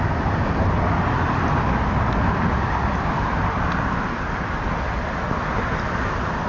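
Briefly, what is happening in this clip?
Steady wash of road traffic noise from cars crossing the bridge, with low rumbles of wind on the microphone.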